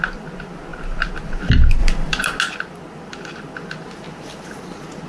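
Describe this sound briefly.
Small clicks and taps of metal and plastic parts of a Penn Spinfisher 750SSM spinning reel being handled and fitted onto the rotor.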